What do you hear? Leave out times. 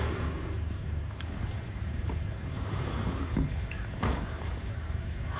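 Steady, high-pitched insect chirring, like crickets.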